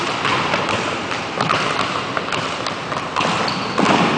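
Basketball being dribbled on a hardwood gym floor, a string of sharp bounces ringing in a large hall, with a louder thud about four seconds in.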